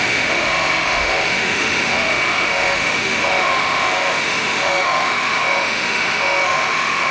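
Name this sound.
rotary polisher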